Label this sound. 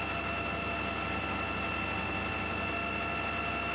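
motor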